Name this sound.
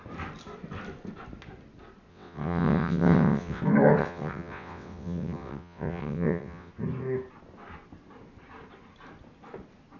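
dog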